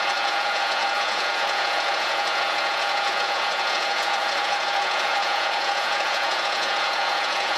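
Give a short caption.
Belt-driven metal lathe running steadily while turning a shotgun action's central axle: a continuous mechanical whine carrying a few constant tones.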